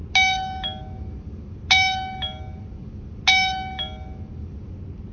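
V5 video doorbell chiming when its button is pressed: a two-note ding-dong played three times, about a second and a half apart.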